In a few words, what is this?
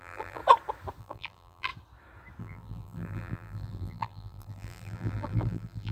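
chicken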